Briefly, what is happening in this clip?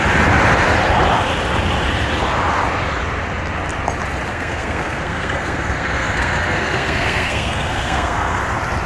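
A diesel truck engine running, with wind on the microphone.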